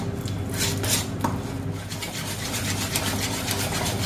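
Wire whisk beating butter and peanut butter in a bowl: quick repeated scraping strokes, with short clicks of the wires against the bowl that come faster in the second half.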